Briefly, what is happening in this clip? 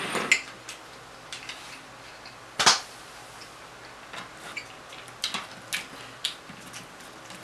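A woman eating.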